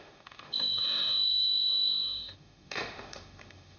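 Two-pole voltage tester sounding a steady high-pitched beep for about two seconds while its probes touch a terminal of the switched-off lamp: it is signalling live voltage where there should be none, the hazard of this switch wiring. A few faint clicks or taps follow.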